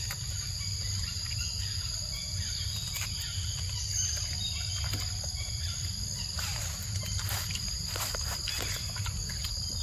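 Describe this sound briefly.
Insects buzzing steadily on one high tone, over a constant low rumble.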